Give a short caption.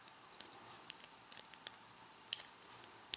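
Small, irregular metallic clicks of a pick working over the pins of an Ace II tubular lock core held under tension, the pins clicking as they set. A few clicks stand out louder than the rest.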